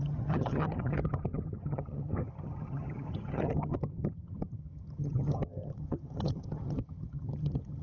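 Muffled water sloshing and rumbling heard through a camera submerged in the sea, with many sharp knocks and clicks scattered through it.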